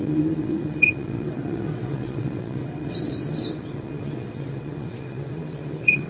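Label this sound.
white-eye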